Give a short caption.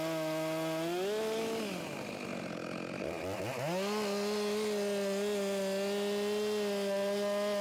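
Two-stroke petrol chainsaw at full throttle, its chain cutting through a poplar trunk with a steady high engine note.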